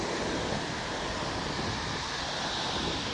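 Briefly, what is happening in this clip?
Ocean surf breaking and washing up the beach, with wind buffeting the microphone.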